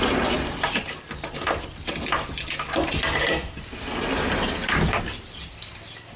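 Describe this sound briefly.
A wooden cabin door is handled and shut, with a run of sharp knocks, clicks and rattles.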